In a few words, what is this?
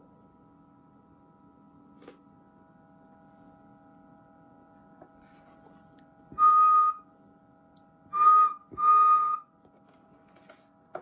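whistle tone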